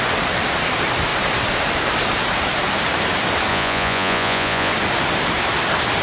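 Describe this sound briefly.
A mountain river running steadily beside an open-air hot-spring bath: an even rushing hiss with no rhythm or change.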